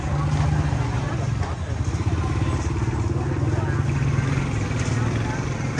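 Motorbike engine running close by with a steady low rumble, over the chatter of a busy crowd.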